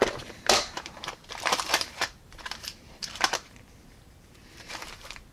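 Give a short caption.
Rummaging through a clear plastic parts box: irregular clicks, taps and crinkling of plastic.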